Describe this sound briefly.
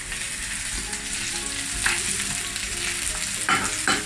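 Sliced yellow squash frying in butter and grapeseed oil in a skillet, a steady sizzle.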